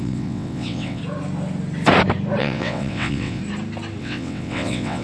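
Small dogs in a kennel pen, with faint dog sounds over a steady low hum. One sharp, loud crack comes about two seconds in.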